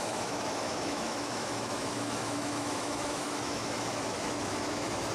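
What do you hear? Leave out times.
MTR East Rail line electric train running into the platform: a loud, steady rush of wheel and motor noise with a steady hum under it.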